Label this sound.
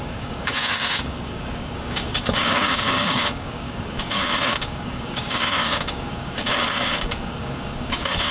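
welder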